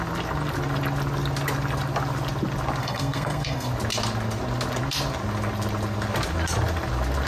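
Beef broth and vegetables simmering in a Dutch oven: liquid bubbling steadily, with scattered sharp pops.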